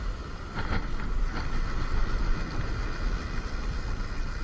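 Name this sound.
wind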